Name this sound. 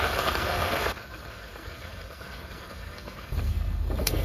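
frying pan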